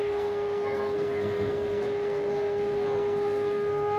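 Conch shell (shankha) blown in one long, steady note at the puja part of the ceremony.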